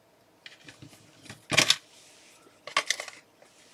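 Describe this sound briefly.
Small hard objects being handled and set down.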